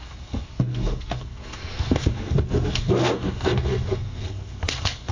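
Laptop being lifted and turned over on a desk by hand: rubbing and scraping of its plastic case, with scattered knocks and clicks.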